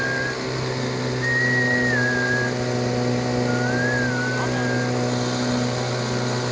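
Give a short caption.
Small boat's outboard motor running steadily at a constant pitch.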